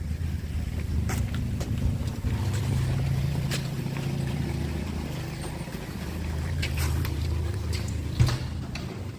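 Car engine running, heard from inside the cabin as a steady low hum, with a few light clicks and one sharper knock about eight and a half seconds in.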